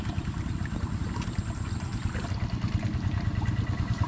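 A small engine running steadily with a low, rapid, even throb, over the trickle of flowing water.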